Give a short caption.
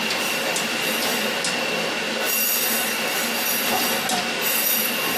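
KiHa 11 diesel railcar running along the track.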